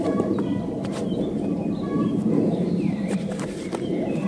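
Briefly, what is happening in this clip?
Birds chirping in short repeated calls over a steady low rushing noise, with a few faint clicks.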